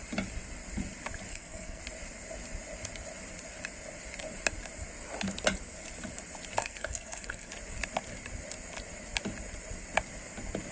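Strawberry jelly mixture stirred in a pot with a plastic spatula: many light, irregular clicks and scrapes of the spatula against the pot over a steady background hiss.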